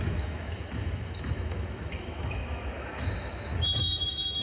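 Basketball play on an indoor court: a ball bouncing in repeated low thumps, with sneakers squeaking in short high squeals.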